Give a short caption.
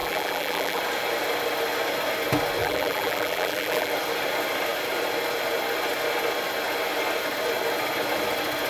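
Grizzly mini lathe running steadily.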